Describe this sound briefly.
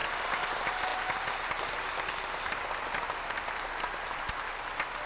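Large audience applauding, the clapping slowly dying down.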